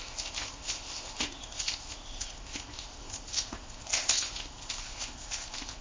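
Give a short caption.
Hand-work handling noises: scattered light clicks and taps.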